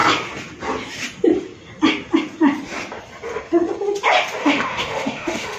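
Saint Bernard puppy making many short vocal sounds in play, one after another with brief gaps, along with a few breathy huffs.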